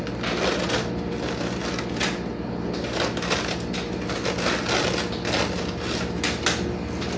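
Elastic bandage being unrolled and wrapped around a plush doll's leg: faint irregular rustling and scraping of the stretchy fabric, with a sharp click about six and a half seconds in.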